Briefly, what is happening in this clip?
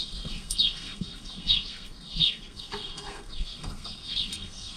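Small birds chirping.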